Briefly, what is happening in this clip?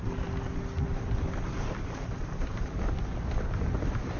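Wind buffeting the microphone, with waves breaking on a rocky shore, and faint steady held tones underneath that come and go.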